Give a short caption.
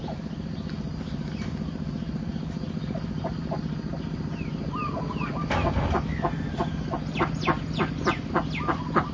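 Rabbit chewing water spinach stems.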